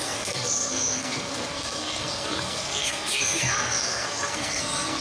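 Forest ambience with birds chirping and whistling, short calls scattered throughout over a thin steady background tone.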